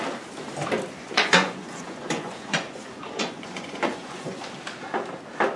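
Irregular knocks, bumps and shuffling of children moving about a classroom among the desks, a few clicks a second, the loudest about one and a half seconds in.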